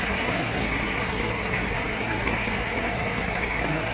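A pickup truck's engine idling steadily, supplying jump-start power to a car with a flat battery.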